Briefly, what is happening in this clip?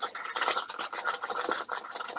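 Spinach being strained.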